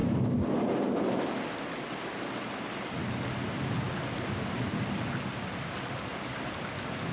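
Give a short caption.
Steady rain with two long rolls of thunder.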